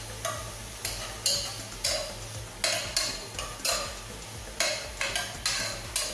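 Metal spoon stirring and scraping ginger, garlic and onion sautéing in a pot, in short strokes about twice a second over a steady sizzle.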